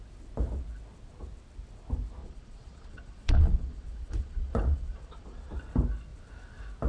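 Dividing head being seated and shifted on its metal riser base: about half a dozen separate dull metal clunks, the loudest about three seconds in.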